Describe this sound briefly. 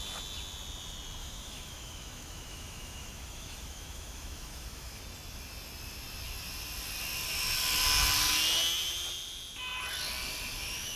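The tiny electric motor and propeller of a small RC plane, from a Hobbyzone Champ, whining high-pitched in flight.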